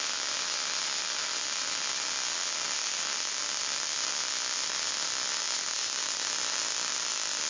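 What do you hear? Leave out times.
MIG welding arc running a bead on eighth-inch steel plate at a low 14 volts, a cold setting.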